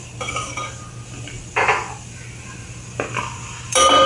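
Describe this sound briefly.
Stainless steel tongs clinking against a steel bowl as syrup-soaked jalebis are lifted out.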